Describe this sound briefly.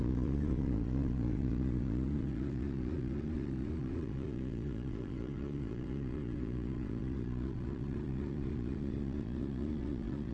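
2020 Yamaha R6's inline-four engine idling through an Arrow Thunder competition full exhaust system, still warming up from a cold start.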